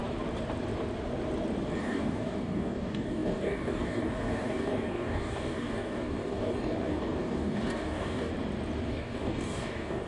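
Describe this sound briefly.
Alishan Forest Railway narrow-gauge train running along the track with steady rail and running noise.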